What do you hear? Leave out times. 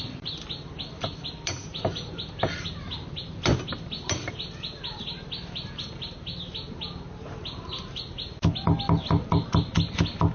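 Kitchen knife chopping on a wooden chopping block.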